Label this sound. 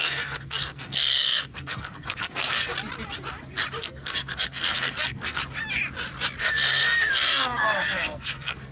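gull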